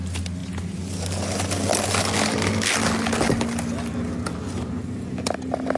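Dry grass stems and twigs rustling and crackling as they are pushed aside, with scattered clicks and one sharp knock about three and a half seconds in.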